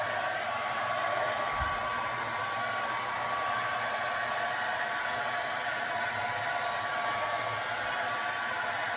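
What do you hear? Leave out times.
Conair 1875-watt handheld hair dryer running steadily: a constant rush of air with a thin, steady whine.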